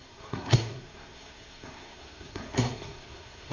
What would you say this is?
Sound effects > Other mechanisms, engines, machines
The random rattly clunking of an escape valve opening and closing, in an echoey chamber beneath a Victorian steam-driven beam engine. Occasional hissing jets of steam are also audible. Recorded with a hand-held Zoom H5, using its standard X/Y microphone capsule.